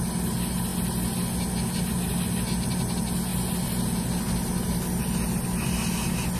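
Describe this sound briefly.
Steady, unchanging motor hum from airbrushing equipment running, with an even hiss over it.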